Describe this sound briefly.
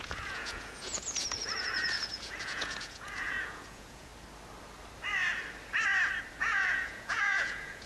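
Crows cawing.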